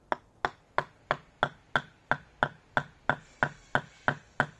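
Wooden mallet striking the top of a wooden stake, about fourteen sharp, even knocks at roughly three a second, as the stake is driven into the turf to pin a pole down. Wood on wood.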